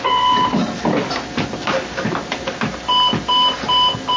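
Answering machine beeping after playing back a message: one half-second beep about a quarter second in, then a run of short, evenly spaced beeps, about two a second, from about three seconds in. Light clicks and knocks of handling are heard between them.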